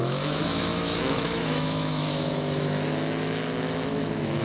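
The twin-turbo 540 cubic inch big-block Chevy V8 of a sand truck revs up over about a second, then holds at high, steady revs under full throttle, with a strong hiss over the engine note.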